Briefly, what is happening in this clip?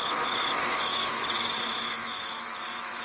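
Turnigy Micro Quad's small electric motors and propellers whirring as it hovers and flies low, the pitch shifting with throttle.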